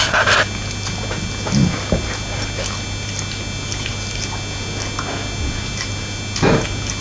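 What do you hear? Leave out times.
A Labrador retriever having its teeth brushed, mouthing and chewing at the toothbrush.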